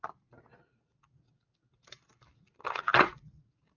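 Crinkling and tearing of a trading-card booster pack wrapper being opened by hand: a few faint rustles in the first second, then two crackly bursts about two and three seconds in, the second the louder.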